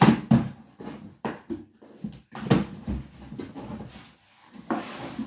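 Large cardboard shipping box being handled and opened by hand: irregular scrapes, rips and knocks of cardboard and tape, with a longer rustle near the end.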